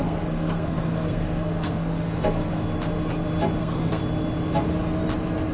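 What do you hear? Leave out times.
Steady cabin noise in the cockpit of a Cessna Citation Mustang in flight: the even hum of its twin turbofan engines and the airflow.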